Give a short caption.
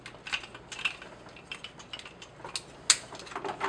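Hard plastic parts of a transforming robot action figure clicking and clacking irregularly as it is handled and its joints and panels are moved.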